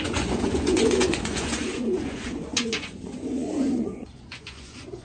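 Domestic pigeons cooing repeatedly, with a few sharp wing claps as birds take off. The cooing dies down about four seconds in.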